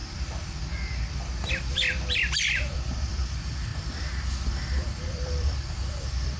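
A small bird chirping in a quick burst of about five sharp, high calls one and a half to two and a half seconds in, with a few fainter calls before and after over a steady low rumble.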